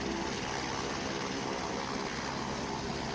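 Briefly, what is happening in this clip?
Helicopter running on the pad close by, its engine and main rotor turning at a steady pitch. The sound is loud and even throughout.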